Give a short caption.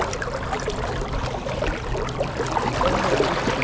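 Water splashing and trickling close around a kayak, a busy patter of small drips and splashes.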